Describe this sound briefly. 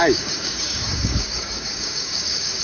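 Driver striking a golf ball off the tee.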